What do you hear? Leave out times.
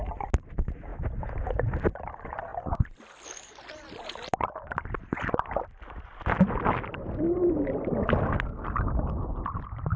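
Swimming-pool water heard from underwater.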